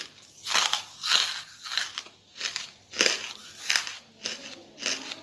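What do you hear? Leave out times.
Charcoal being chewed.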